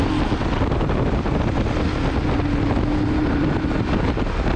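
Wind buffeting the microphone of a moving motorcycle, with the bike's engine running steadily underneath at cruising speed.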